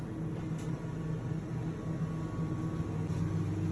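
Steady low mechanical hum of a commercial kitchen's extraction fans running.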